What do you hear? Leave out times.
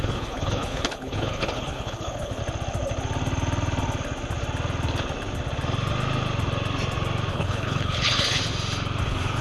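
Yamaha R15 V4's 155 cc single-cylinder engine running at low speed while the motorcycle is turned around and ridden off.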